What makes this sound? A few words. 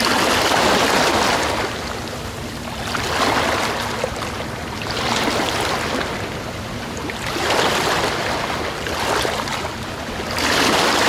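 paintbrush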